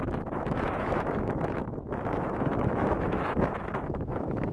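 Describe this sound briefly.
Wind buffeting the microphone: a loud, steady rumble and rush that rises and falls in gusts.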